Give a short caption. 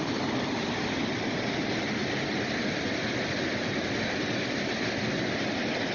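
Rushing water of a mountain stream spilling over small cascades.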